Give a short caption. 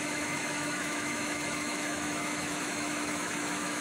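Wall-mounted hotel hair dryer running continuously, its push button held down by the coiled cord. A steady rush of blown air with a constant low hum, blowing into wet shorts draped over the nozzle.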